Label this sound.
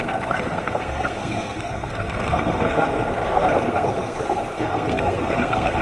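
underwater bubbles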